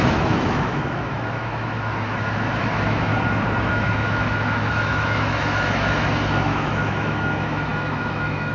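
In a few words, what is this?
crossing alarm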